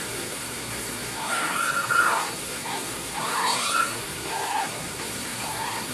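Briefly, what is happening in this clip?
Newborn kittens, two to three days old, mewing.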